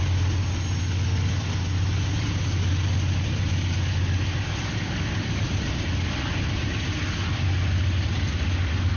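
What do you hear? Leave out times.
Freight train passing: hopper and tank cars rolling by on the rails with a steady low rumble and noise of wheels on track.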